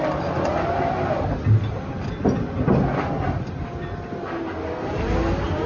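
Heavy diesel construction machinery running, its engine pitch sliding up and down, with three loud knocks near the middle.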